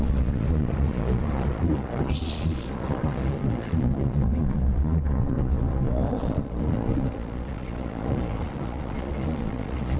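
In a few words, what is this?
thunder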